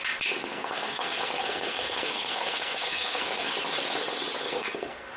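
Three quick clicks, like a lighter being struck, then a steady hiss for about four and a half seconds as cannabis is lit and smoked, ending with one more click.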